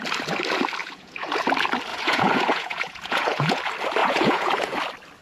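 Repeated irregular water splashing as a hooked cutthroat trout is brought in and landed, in two spells with a short lull about a second in.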